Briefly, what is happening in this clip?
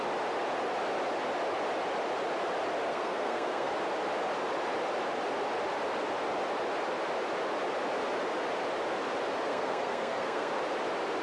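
Steady FM static hiss from a handheld ham radio transceiver's speaker with the squelch open and no signal coming through: the sound of the receiver picking up no satellite downlink between contacts.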